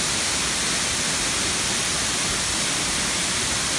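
Tall waterfall plunging into a plunge pool, heard close up: a steady, loud rushing of falling water.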